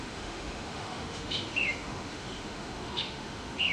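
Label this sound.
bird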